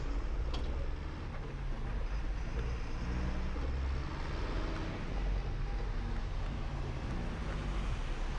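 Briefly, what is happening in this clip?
Diesel engine of a MAN LE280B 4x4 truck pulling away and driving on, its note rising and falling as it gathers speed, heard from a roof-mounted camera with wind buffeting the microphone and tyres hissing on the wet road.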